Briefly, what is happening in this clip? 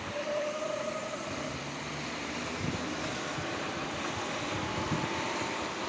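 Sur-Ron X electric dirt bike riding on wet pavement: a faint motor and drivetrain whine that shifts in pitch with speed over a steady hiss of tyres and spray, with wind rumbling on the microphone.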